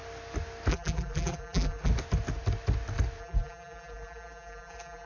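Typing on a computer keyboard: a quick run of dull, knocking keystrokes for about three seconds, stopping a little past the middle.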